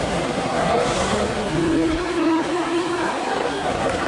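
Airport terminal background hubbub: indistinct voices over steady noise, with a short steady hum in the middle.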